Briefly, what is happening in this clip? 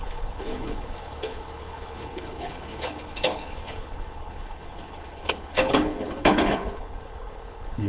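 Steady low hum of the crane's engine running as its winches lift the boat.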